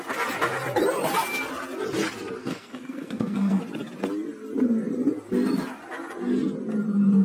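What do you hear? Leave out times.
A film dragon's growling roars.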